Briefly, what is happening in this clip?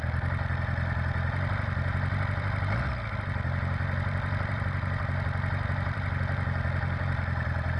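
1978 Honda GoldWing's flat-four engine idling steadily.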